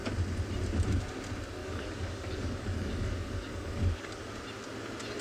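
Low, steady rumble of an open safari vehicle's engine as it drives slowly along a dirt track, with faint bird calls in the background.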